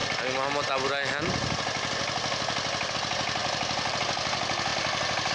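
Two-wheel power tiller's single-cylinder diesel engine running steadily with a rapid, even chugging while it tills wet paddy mud.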